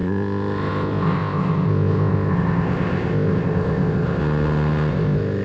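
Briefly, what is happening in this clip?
Yamaha Sniper 150's single-cylinder four-stroke engine pulling under acceleration, its pitch climbing steadily.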